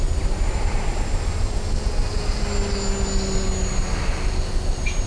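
Cox Zero radio-control model warplane flying high overhead, its small high-revving engine a thin, distant whine that wavers slightly in pitch, with a lower hum joining it briefly about halfway through. Wind rumbling on the microphone lies under it throughout.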